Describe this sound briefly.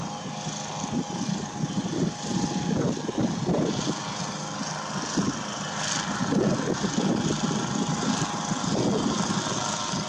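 4 HP air-propeller motor of an inflatable boat running with a steady drone.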